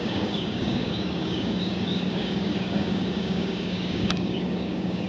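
LHB passenger coaches of an express train rolling slowly past on the rails: a steady rumble with a low hum, and two sharp clicks near the end.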